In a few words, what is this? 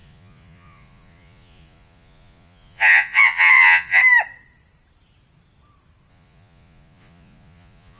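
rooster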